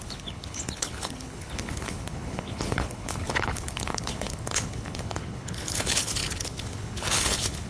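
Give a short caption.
Scraping, crunching and rustling of soil and charcoal being handled in an earth cooking pit, with scattered sharp clicks and cracks and several longer crackling, crinkling stretches.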